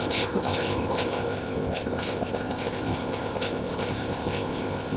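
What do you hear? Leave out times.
Spinning reel being cranked steadily, a continuous rasping whir from its gears and line roller, over a steady low hum.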